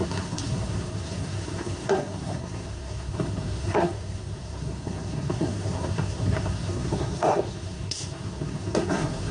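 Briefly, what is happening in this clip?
Water boiling in a pan while metal tongs clack against the pan rim and lift out pieces of boiled meat, a dozen or so sharp clacks.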